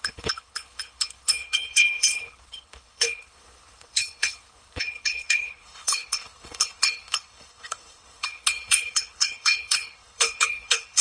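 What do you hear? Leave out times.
Wooden toothpicks on gloved fingertips tapping a large empty glass beer stein.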